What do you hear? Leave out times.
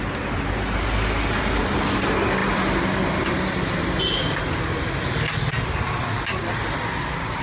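Steady rumble of street traffic.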